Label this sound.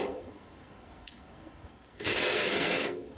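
hose nozzle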